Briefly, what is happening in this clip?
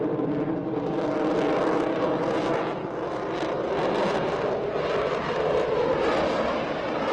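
F-35B fighter jet taking off on afterburner: a steady jet engine roar with whining tones.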